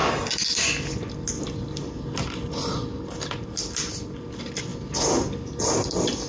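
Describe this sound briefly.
Close-up eating sounds: crab shell snapping and clicking under the fingers, and lips smacking and sucking meat from the shell and fingertips.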